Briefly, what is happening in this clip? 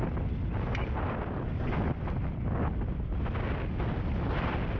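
Heavy wind buffeting the microphone of a rider moving along a rough trail, with frequent knocks and rattles from the bumps.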